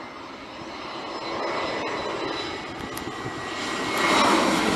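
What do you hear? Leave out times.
Airbus A320-family twin-jet airliner on final approach with gear down, passing low overhead.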